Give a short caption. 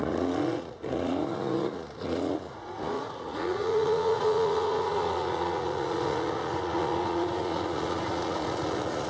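Mud bog truck engine revving hard in repeated rising-and-falling bursts as the throttle is worked through deep mud.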